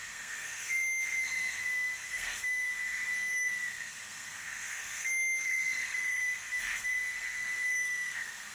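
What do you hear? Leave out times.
CNC thread mill cutting a 12-pitch thread into a bore in an acrylic block.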